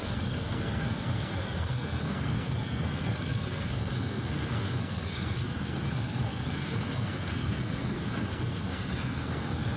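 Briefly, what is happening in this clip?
Loaded container freight wagons rolling past at speed: a steady rumble of steel wheels on the rails.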